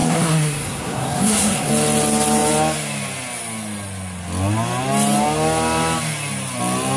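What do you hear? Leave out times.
Petrol string trimmer (brush cutter) with a small two-stroke engine, revving up and falling back again and again as the throttle is squeezed and released while cutting grass.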